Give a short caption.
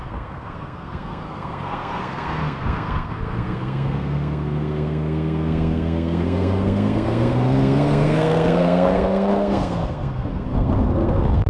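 Subaru Impreza's flat-four engine accelerating hard.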